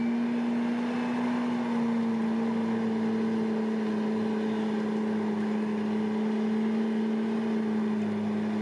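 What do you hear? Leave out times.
An off-road 4x4 winching itself up a steep mud slope: one steady mechanical drone holding a nearly constant pitch, dipping slightly now and then.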